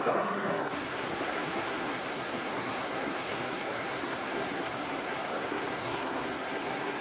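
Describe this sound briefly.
Rushing stream water flowing over rocks, a steady rush.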